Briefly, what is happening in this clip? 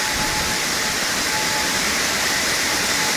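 WashTec SoftCare2 Pro car wash dryer blowers running.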